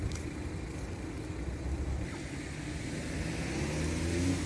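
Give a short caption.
Street traffic on a wet road: car engines running.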